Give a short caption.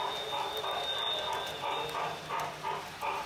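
Model freight train cars rolling along the layout track.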